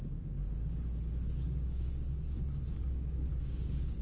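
Steady low rumble of a BMW X4 M40i driving along a dirt forest trail, heard inside the cabin: engine and tyre noise, with a couple of brief hissing swells about one and a half seconds in and near the end.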